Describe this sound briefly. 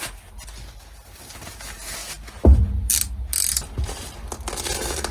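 Rustling of gloves being pulled on.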